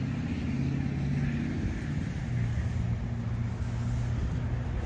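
A steady, low mechanical hum, like an engine or motor running nearby.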